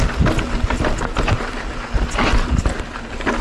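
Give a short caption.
Mountain bike ridden over a rough dirt-and-rock trail.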